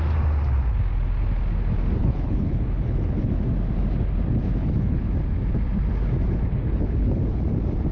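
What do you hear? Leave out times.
Steady wind rushing over a GoPro microphone mounted high on a minibus carried on a moving car transporter, with low road and truck noise underneath.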